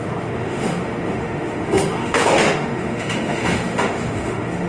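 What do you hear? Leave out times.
Dishes and metal utensils clinking and clattering as they are handled in a kitchen sink, in a few short bursts.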